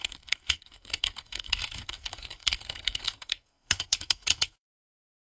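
Rapid key clicks of typing on a computer keyboard for about four seconds, then a second short burst of keystrokes. The sound cuts off abruptly into dead silence about a second before the end.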